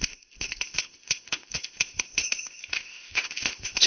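Typewriter keys being struck in a fast, even run of clicks, about six or seven a second, on a Facit office typewriter. The typing stops briefly near the end, followed by a single louder knock.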